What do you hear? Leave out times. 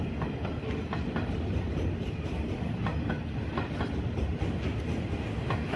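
Container freight train's wagons rolling past close by.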